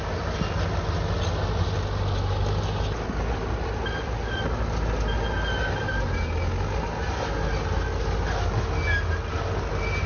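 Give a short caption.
Heavy bulldozer's diesel engine running steadily under work, with short high-pitched beeps now and then.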